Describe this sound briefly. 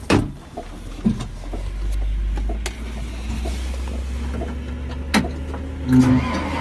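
Knocks and clunks of someone moving about in a tractor cab.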